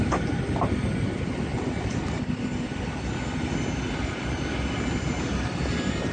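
Loud, steady rumbling noise of wind buffeting a handheld microphone on an airport apron, over the hum of aircraft and ground equipment. A couple of short knocks sound about half a second in.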